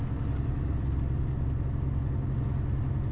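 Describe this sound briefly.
A car being driven: steady engine and road noise, a constant low rumble with faint engine tones drifting slowly in pitch.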